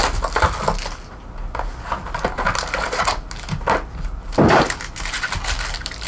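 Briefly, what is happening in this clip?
A Topps Tier One trading-card box being handled and opened by hand: a run of short tearing, crinkling and scraping noises.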